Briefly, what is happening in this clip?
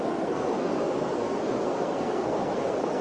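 Mountain stream running over rocks and small cascades: a steady, even rush of water.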